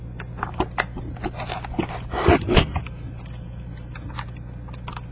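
Small plastic clicks and rustles of a Seagate FreeAgent external hard drive and its USB cable being handled and put back together, with a scrape and one sharp click about two and a half seconds in. A steady low hum sits underneath.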